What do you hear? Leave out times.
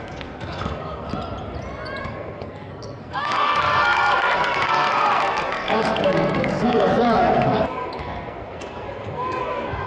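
Basketball game sound in a gymnasium: a ball bouncing on the court amid crowd voices and cheering. It comes in several short clips that cut in abruptly.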